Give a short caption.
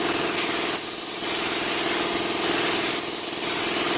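Gravity-feed air spray gun hissing steadily as it sprays a liquid wood finish, over the steady hum of the air compressor that feeds it.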